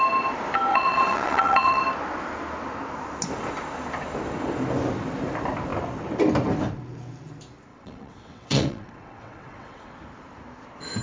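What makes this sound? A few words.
train doors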